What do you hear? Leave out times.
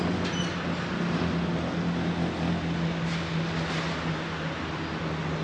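Steady low engine hum over the even noise of outdoor traffic.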